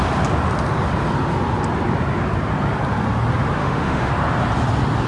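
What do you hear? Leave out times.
Steady low rumble of an idling car engine, with a few faint clicks.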